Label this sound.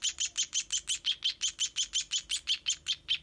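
baby bird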